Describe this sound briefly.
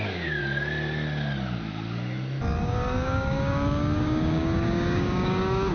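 Racing motorcycle engine revving up and down at low speed.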